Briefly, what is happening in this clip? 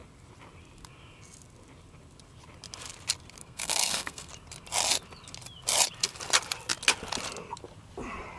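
A few irregular clicks and scrapes of handling.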